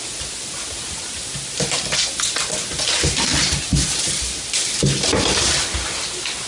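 A kitten playing in an empty bathtub, its paws and a small toy knocking and scuffing on the tub's surface in a series of light knocks, louder about halfway through and again about three-quarters of the way through.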